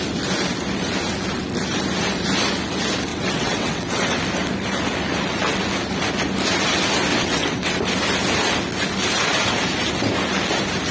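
Plastic courier mailer bag crinkling and rustling as it is handled and turned over, louder for a few seconds after the middle.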